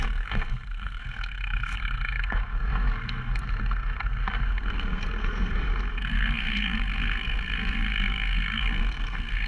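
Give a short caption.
Raw on-bike sound of a downhill mountain bike descending a dirt trail: tyres and frame clattering and rattling over rough ground, with a heavy rumble of wind on the action-camera microphones.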